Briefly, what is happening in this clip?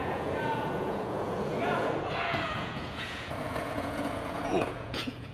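Skateboard wheels rolling on a concrete floor, with voices in the background.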